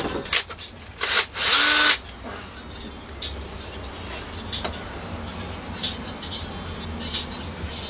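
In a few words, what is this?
sanding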